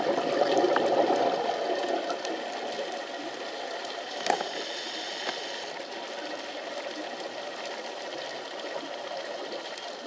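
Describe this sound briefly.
Scuba diver breathing through a regulator underwater.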